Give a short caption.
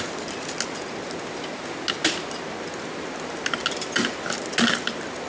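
Ice axe picks and crampon front points striking and kicking into waterfall ice in sharp, irregular hits, with climbing hardware racked on the harness clinking and jangling.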